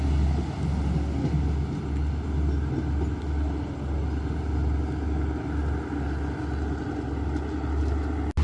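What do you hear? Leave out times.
A passenger train's coaches rumble and clatter along the rails as they roll past and pull away, the sound slowly fading.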